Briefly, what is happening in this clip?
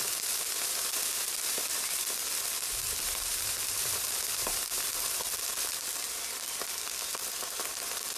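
Ribeye steak sizzling in clarified butter on a hot steel griddle plate: a steady frying hiss with scattered crackles.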